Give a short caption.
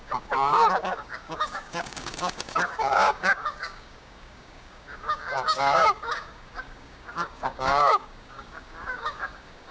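Canada geese honking over and over in agitation, call after call.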